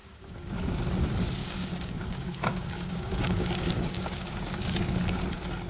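Riding noise from a bicycle on a dirt and gravel bush track: a loud, continuous rumble of wind on the microphone and tyres rolling over the dirt, with scattered small clicks and rattles, starting about half a second in.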